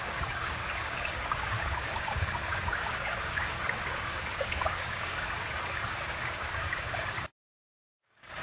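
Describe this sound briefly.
Small garden waterfall: water running steadily down over the stones.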